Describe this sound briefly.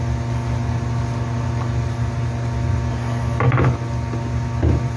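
Kitchen knife chopping red onion on a wooden cutting board.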